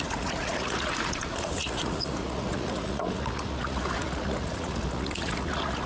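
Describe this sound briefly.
Paddle strokes in calm river water from a stand-up paddleboard: the blade dipping and pulling with small splashes and drips.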